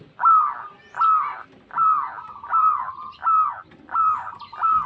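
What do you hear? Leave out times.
Zebra dove (perkutut) calling.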